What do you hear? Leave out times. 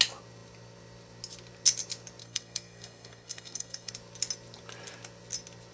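Scattered light clicks and taps of small screws and kit parts being handled as screws are fitted by hand into a radio-control car's front brace.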